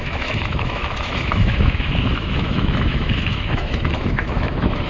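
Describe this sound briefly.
Wind buffeting an action camera's microphone on a moving mountain bike, a steady low rumble over the hiss of tyres on a dirt trail. A few light clicks and rattles from the bike come through.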